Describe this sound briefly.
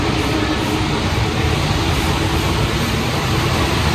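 Interior running noise of an Alstom NS-93 rubber-tyred metro car in motion: a steady, dense rumble of the tyres and running gear.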